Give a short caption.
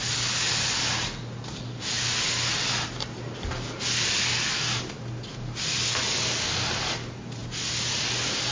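A hand wiping oil into a wooden cutting board.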